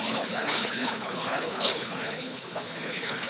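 Restaurant background: low, indistinct voices with faint clinks of dishes and cutlery.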